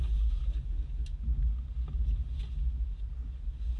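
Off-road vehicle's engine and drivetrain running in a steady low rumble, heard through the cab while it pushes through deep snow, with a few faint knocks.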